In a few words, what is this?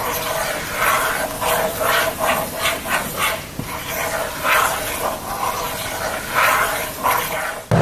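cake pan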